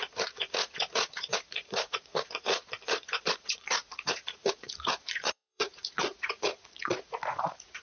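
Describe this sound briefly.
Close-miked chewing of crisp radish kimchi.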